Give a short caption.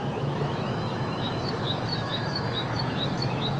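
Forest ambience: several birds chirping and singing in runs of quick, high repeated notes, with a few short whistles, over a steady background hiss.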